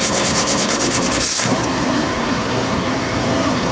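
Glitter wax crayon scribbling on a journal page in quick back-and-forth strokes, a scratchy rubbing that ends in one longer, louder stroke about one and a half seconds in and then stops. The glitter in the crayon makes it drag strangely across the paper.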